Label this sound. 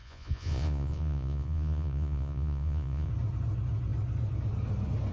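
truck engine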